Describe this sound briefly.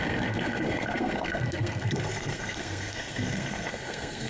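Underwater sound of a scuba diver breathing through a regulator.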